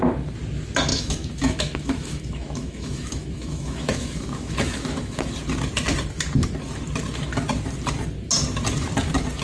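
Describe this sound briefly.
Wire whisk beating pumpkin batter in a stainless steel mixing bowl: a steady rattle and scrape of the wires against the metal, broken by sharp clinks against the bowl.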